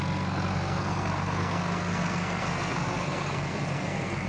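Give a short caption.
A JCB 3DX backhoe loader's Kirloskar diesel engine runs steadily under load as the front bucket pushes and spreads loose crushed stone, with a rough grinding of rock over the engine note.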